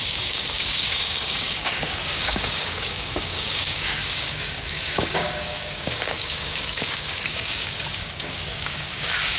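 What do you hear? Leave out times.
Garden hose spray nozzle hissing as water sprays onto a horse's wet coat and the ground, with a steady hiss and a few sharp clicks.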